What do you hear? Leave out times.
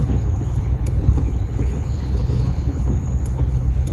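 A factory-fitted car gear knob being unscrewed by hand from the gear lever, many turns, with faint clicks and scrapes from its thread. A steady low rumble runs under it throughout.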